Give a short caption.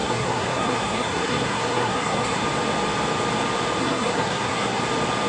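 Steady rushing air from a fan, with a faint constant whine over it.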